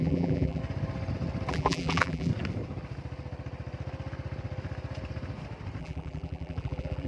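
Small motorcycle engine running at low speed, a steady fast pulsing chug. A brief burst of crackling comes about two seconds in.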